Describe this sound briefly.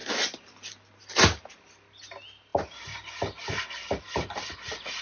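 Quick rubbing strokes of light hand sanding.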